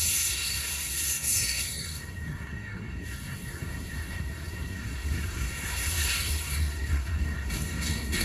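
Freight cars of a manifest freight train rolling past through a grade crossing: a continuous low rumble of wheels on rail under a high-pitched squeal and hiss from the wheels. A crossing bell rings steadily throughout.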